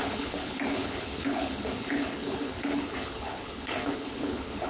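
Wooden spatula stirring a thick green leaf paste in a non-stick kadai, scraping against the pan about every three-quarters of a second over a steady sizzle. The paste is frying in mustard oil on a low flame as its water slowly cooks off.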